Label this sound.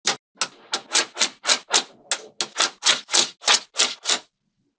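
magnetic balls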